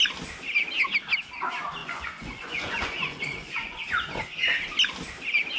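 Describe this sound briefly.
A flock of young broiler chicks (Cobb 500) peeping continuously, many short high chirps overlapping one another.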